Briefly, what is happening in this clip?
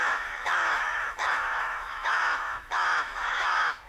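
A flock of rooks cawing, many harsh calls overlapping.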